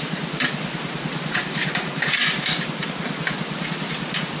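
Scattered small plastic clicks and taps as the old on-off switch is worked out of a Stihl chainsaw's plastic handle housing, with one louder click about halfway through. A steady low hum runs underneath.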